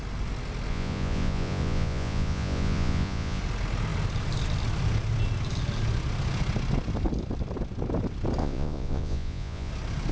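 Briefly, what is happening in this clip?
Engine of a moving vehicle running steadily with road noise, the sound mostly low.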